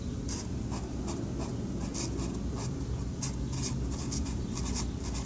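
Pen writing on planner paper: faint, quick scratching strokes in short uneven runs.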